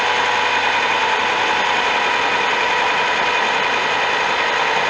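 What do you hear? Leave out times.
Old knee-type milling machine running steadily, its cutter milling a steel barrel-clamp blank held in the vise.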